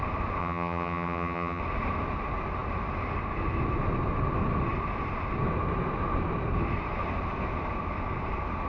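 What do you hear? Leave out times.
Honda NC750X parallel-twin motorcycle cruising in traffic, heard from a camera on the bike: steady engine and road noise with a low rumble of wind on the microphone and a steady high whine.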